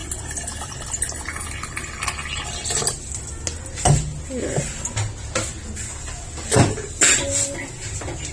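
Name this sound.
dishwasher parts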